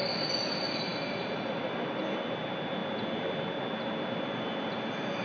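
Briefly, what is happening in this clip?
Class 156 diesel multiple unit pulling slowly into a platform, its wheels squealing on the rails.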